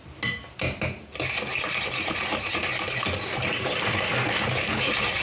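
Wire whisk beating a thick butter, honey and egg batter in a glass bowl: a couple of clinks about half a second in, then a steady, rapid scraping and clicking of the wires against the glass.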